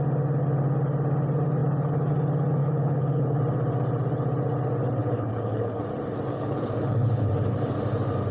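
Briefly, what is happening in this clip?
Diesel locomotive approaching a station with its engine running loudly and steadily.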